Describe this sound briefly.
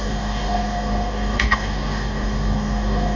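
A few sharp clicks of computer keys and mouse buttons while a 3D mesh is edited.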